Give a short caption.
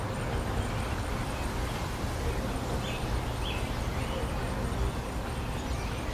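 Outdoor ambience.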